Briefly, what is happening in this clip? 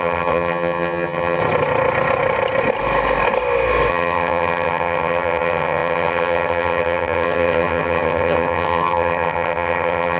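Honda CR125's single-cylinder two-stroke engine idling steadily while the bike stands still.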